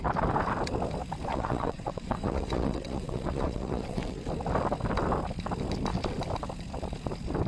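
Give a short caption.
Mountain bike riding over a dirt and gravel track: tyres rolling and crunching, bike and camera mount rattling over bumps, with wind buffeting the microphone in gusts.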